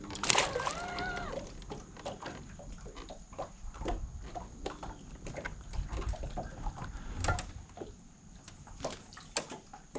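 A crappie tossed back into the lake splashes about half a second in, followed by scattered light clicks and knocks of tackle and handling on the boat.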